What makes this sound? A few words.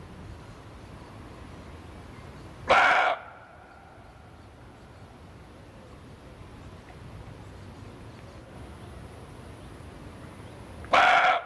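muntjac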